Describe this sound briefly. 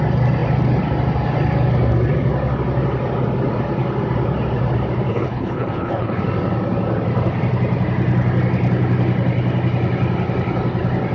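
Single-engine light aircraft's propeller engine droning steadily, heard from inside the cockpit on the landing approach.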